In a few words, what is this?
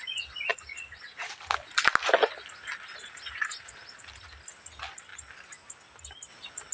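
bird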